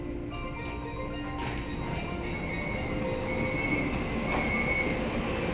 Shihjia Station, Kaohsiung Mass Rapid Transit - The train stops
MRT platform, The train stops beeping sound, Sony PCM D50